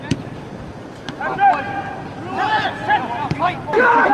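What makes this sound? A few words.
shouting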